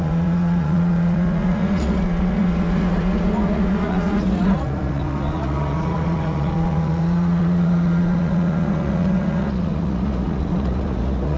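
Rally car's engine heard from inside the cockpit, held at high revs under hard acceleration over a steady rush of tyre and road noise. The note drops sharply twice, just after the start and about four seconds in, as the gearbox is shifted up. In the last few seconds the revs fall and waver as the driver comes off the throttle.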